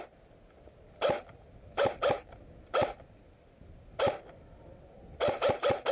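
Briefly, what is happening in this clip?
Airsoft guns firing single shots in an exchange of fire, about eleven sharp cracks at uneven intervals.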